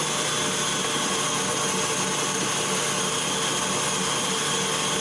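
Stand mixer running steadily with its whip attachment, whipping cream into a cream-cheese mixture until it thickens; the whipping is almost done.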